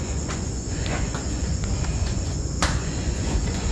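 Night insects calling in a steady high drone, with faint footsteps scuffing grit on a concrete floor and one sharper click about three seconds in.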